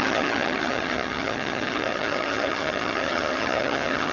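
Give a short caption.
Electric stand mixer running steadily with a motor whine, its beater creaming ghee, powdered sugar and egg in a stainless steel bowl.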